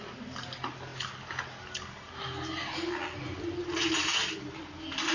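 A person slurping noodles off chopsticks: small wet mouth clicks, then a loud slurp about three and a half seconds in and a shorter one near the end, over a steady low hum.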